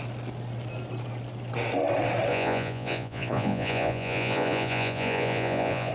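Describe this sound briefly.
Close-miked chewing of a sauce-dipped cucumber slice.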